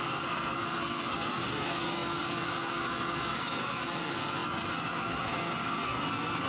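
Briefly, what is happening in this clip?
Fire apparatus engines running at idle in a steady, unbroken drone with a constant hum.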